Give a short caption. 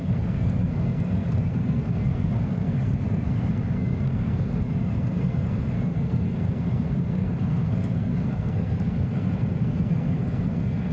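Steady low drone of a Boeing 737-800's cabin in flight, engine and airflow noise during the descent to land.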